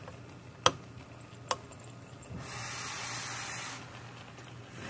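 A utensil taps against the pan of fried rice three times. Then comes a breathy hiss lasting over a second, and a shorter one near the end.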